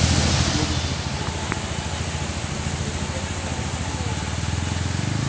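Steady rushing hiss of a waterfall, with a motorcycle engine running at low revs underneath. The engine hum eases about half a second in and grows stronger again near the end.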